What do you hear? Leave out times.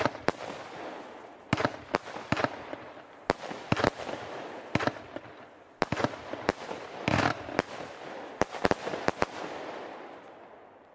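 Weco Toxic 25-shot consumer fireworks cake firing its shots in a rapid series.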